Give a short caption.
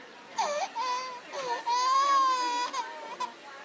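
A toddler crying in wailing bursts.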